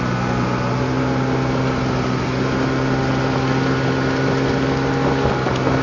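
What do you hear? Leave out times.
Snowmobile engine running under way.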